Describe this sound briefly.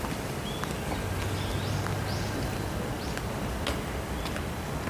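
Birds calling outdoors.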